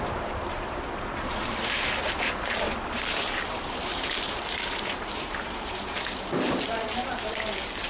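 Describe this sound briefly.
Water jet from a hand-held hose hissing onto a truck's steel wheel and tyre and splattering on wet pavement.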